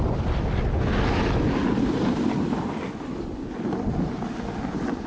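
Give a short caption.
Wind buffeting an action camera's microphone during a snowboard run, with the hiss of the board sliding over snow.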